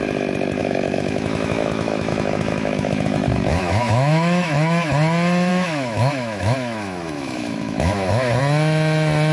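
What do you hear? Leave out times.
Stihl MS 382 two-stroke chainsaw cutting logs, revved in repeated bursts with dips in pitch as the chain bites.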